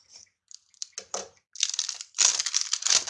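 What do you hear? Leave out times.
Clear plastic shrink-wrap on a smartphone box being slit with a small blade, with a click and a few faint scratches.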